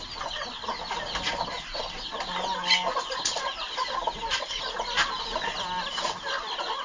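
Many newly hatched chicks peeping rapidly in short falling notes, with hens clucking lower beneath them. A few sharp clicks stand out along the way.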